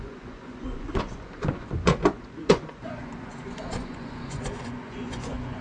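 Several sharp knocks and clacks in the first three seconds, then a steady low hum.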